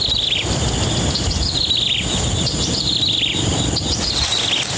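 Bird chirping: a short falling run of high chirps, repeated about every second and a half, over a low rumble and a steady high-pitched whine.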